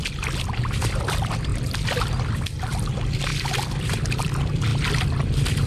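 Feet wading through shallow water over soft mud, with many short, irregular splashes and squelches under a steady low rumble.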